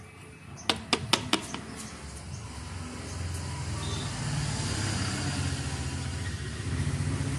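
Four quick sharp clicks about a half to one seconds in, over a steady low rumble that grows louder in the middle and eases near the end.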